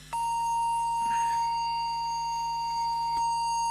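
Steady pure test tone from an audio oscillator, switched on abruptly about a third of a second in and held unchanged, fed into the CB radio as modulation to set its FM deviation.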